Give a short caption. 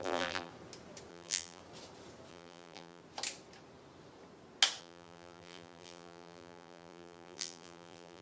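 Hand tools clinking against metal under a car: a ratchet with extension and socket being handled and fitted onto the bolts of an automatic transmission oil pan.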